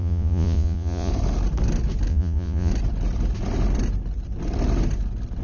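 Honda H22 inline-four in an EK Civic running unevenly after a cylinder head swap. The owner takes the roughness for a misfire, though the timing looks right.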